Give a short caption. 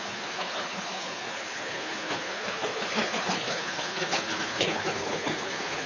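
Hornby OO gauge model goods train, a GWR 0-6-0 pannier tank locomotive hauling wagons, running steadily round the track: the small motor's hum together with the rattle of wheels on the rails.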